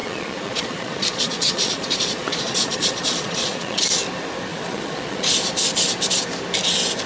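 Paintbrush strokes on paper: faint scratchy swishes in short clusters as paint is brushed on, over a faint steady hum.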